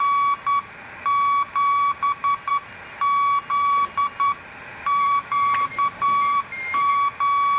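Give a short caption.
Icom IC-S700 HF transceiver's speaker receiving amateur signals.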